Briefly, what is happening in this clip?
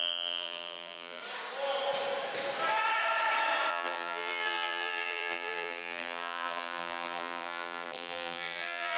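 Futsal being played in a sports hall: players shouting.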